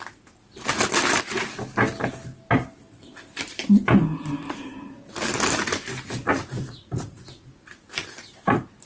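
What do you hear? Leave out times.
A deck of oracle cards shuffled by hand: three bursts of rustling card-on-card shuffling, with separate sharp taps and clicks of the cards in between.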